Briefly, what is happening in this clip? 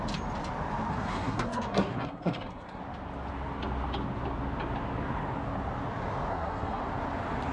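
Concrete mixer truck and freeway traffic running steadily.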